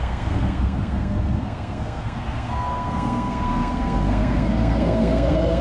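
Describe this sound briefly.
Small diesel switcher locomotive rolling slowly toward and past.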